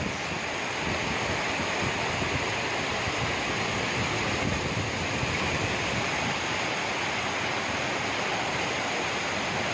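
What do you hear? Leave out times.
Floodwater from a heavy rainstorm rushing down a street in a fast, churning torrent, a steady loud rush of water.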